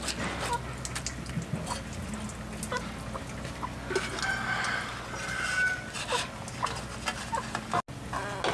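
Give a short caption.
Chickens clucking.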